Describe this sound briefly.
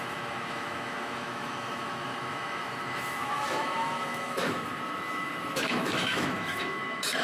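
Baumkuchen oven machine running, its rotating spit giving a steady hum with a thin, constant high whine.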